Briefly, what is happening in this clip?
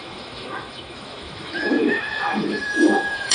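Metal tongs clicking and clinking as grilled meat is picked up and pushed into a bread roll.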